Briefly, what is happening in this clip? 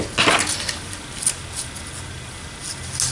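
Sparse light clicks and a brief rustle of paper and small craft supplies being handled.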